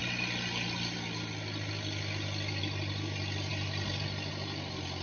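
Engine of a tracked crawler carrier loaded with bags of fresh rice, running steadily under load as it climbs a steep bank.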